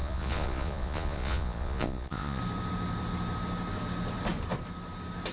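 Crushed ice being shoveled and dumped, with repeated scraping and crunching strikes of the shovel in the ice, over the steady drone of machinery. About two seconds in, the drone changes to a steadier hum with a thin high whine.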